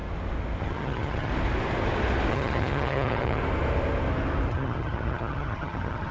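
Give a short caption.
Steady freeway driving noise of a moving car: tyre and wind roar mixed with surrounding traffic.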